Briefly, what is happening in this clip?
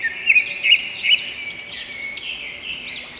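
Small birds chirping, with many short rising-and-falling calls overlapping.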